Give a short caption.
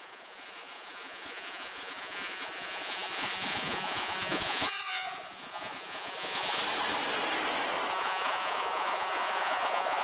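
SNCF BB 27000 electric locomotive hauling an intermodal freight train of road semi-trailers on rail wagons, approaching with a steadily rising rumble of wheels on rail.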